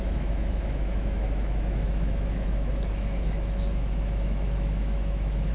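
Steady, deep rumble of an MTR metro train running through a tunnel, heard from inside the car, with a faint steady tone over it.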